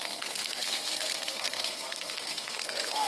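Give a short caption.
Bonfire of piled dry branches burning, crackling with frequent sharp pops, with people's voices chattering throughout.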